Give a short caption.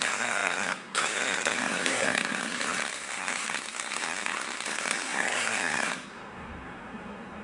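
MIG welder arc welding a cap onto steel pipe: several short welds one after another.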